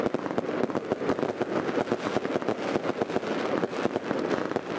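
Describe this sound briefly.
Aerial fireworks firing continuously: a dense, unbroken stream of bangs and crackles with no pause.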